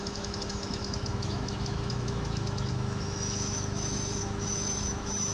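Insects buzzing: a fast-pulsing high buzz, then a steadier high buzz in about four long pulses from a little past halfway, over a steady low hum.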